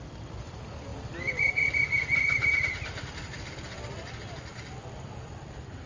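A shrill whistle blown once, a steady high trill lasting about a second and a half, over the murmur of a crowd talking.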